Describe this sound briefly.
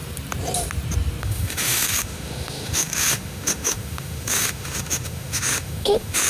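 A stick of sidewalk chalk scraping over concrete pavement in many short, irregular strokes as letters are written.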